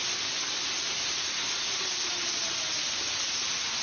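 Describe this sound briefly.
Adhesive tape slitting and rewinding machine running with a steady hissing noise.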